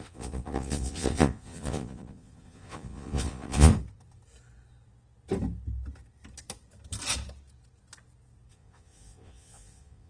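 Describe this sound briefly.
Rummaging through a refrigerator: irregular knocks, clinks and rustles of jars, bottles and packages being shifted on the shelves.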